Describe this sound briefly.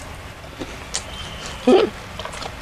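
Close-up eating sounds: crisp bites and chewing of mango slices topped with bagoong, with scattered short wet clicks and crackles.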